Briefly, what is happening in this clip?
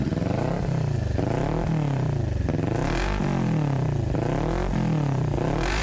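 CFMoto 400NK parallel-twin motorcycle engine run through a newly fitted Akrapovič muffler on a twisted elbow pipe with a resonator.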